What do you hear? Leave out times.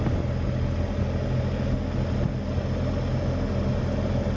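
Motorcycle engine running steadily at cruising speed, with wind and road noise.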